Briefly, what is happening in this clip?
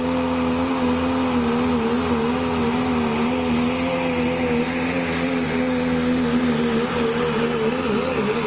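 Diesel 4x4 pickup's engine run hard under full load while dragging a weight-transfer pulling sled.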